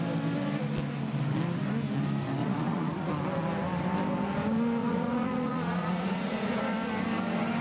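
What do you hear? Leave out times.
Several autocross race cars' engines running hard around a dirt track, overlapping, their pitch climbing and dropping repeatedly as they accelerate, shift gear and lift off.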